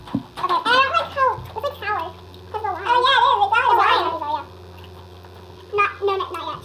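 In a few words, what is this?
child voice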